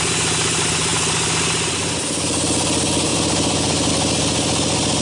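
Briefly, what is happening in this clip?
Sawmill band saw running steadily, its blade ripping lengthwise through a log on the carriage, with a constant machine hum under the cutting noise.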